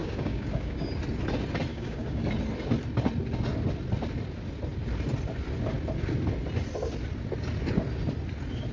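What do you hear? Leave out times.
Train rolling along the track, heard from an open coach doorway.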